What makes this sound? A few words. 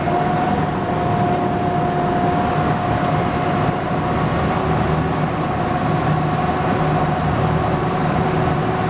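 amphibious vehicle engine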